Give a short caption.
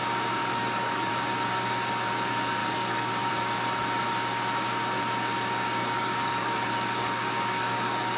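Steady hiss with a thin, unchanging high hum running through it and no other events.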